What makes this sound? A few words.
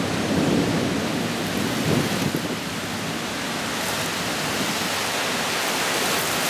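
thunderstorm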